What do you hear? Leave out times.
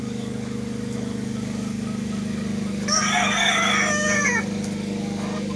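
Gamefowl roosters crowing.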